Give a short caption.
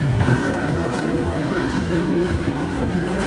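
Busy street ambience: a steady low engine rumble from traffic, with passers-by talking.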